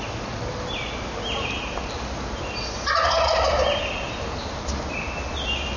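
Wild turkey gobbling once, about three seconds in: a single rapid, rattling call lasting about a second.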